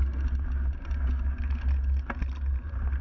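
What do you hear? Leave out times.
Wind buffeting the microphone of a handlebar-mounted camera on a mountain bike riding a dirt forest trail, a steady low rumble, with frequent sharp clicks and rattles from the bike jolting over the rough ground.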